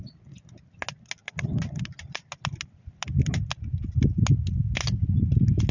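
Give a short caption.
Fire crackling with many sharp pops as zinc scrap from old batteries is burned off in a pot over a barrel fire.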